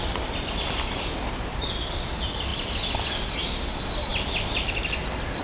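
Songbirds singing: a series of short high chirps and trills that grow louder about four and a half seconds in, over faint steady outdoor background noise.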